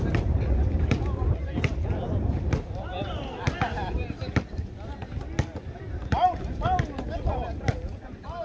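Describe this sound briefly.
A basketball bouncing again and again on an outdoor asphalt court during a game, with players' voices now and then.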